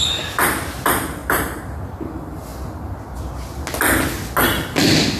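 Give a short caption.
Table tennis ball clicking off bats and table.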